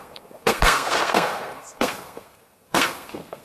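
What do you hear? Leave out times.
Fireworks going off.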